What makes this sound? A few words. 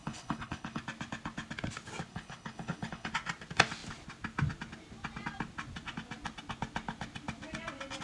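paint marker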